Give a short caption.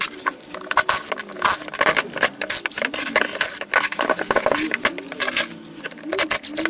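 A small cordless driver runs in short bursts with a wavering whir as it backs screws out of an impact wrench's metal hammer housing. Many sharp clicks and taps of the screws and tools on the table sound along with it.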